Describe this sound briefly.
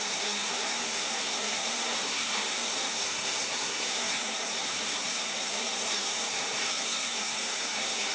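Atlas 10 metal lathe running steadily, turning a thick bar down to diameter: a steady machine whine of several tones over a hiss.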